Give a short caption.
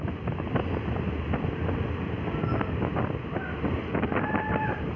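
Passenger train running at speed, heard from an open coach doorway: a steady rumble and rush of wind with the wheels clattering over the rails.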